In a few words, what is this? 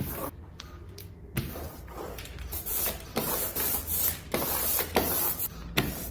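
ink roller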